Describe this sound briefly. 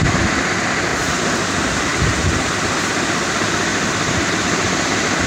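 Steady background hiss with a few faint low bumps scattered through it.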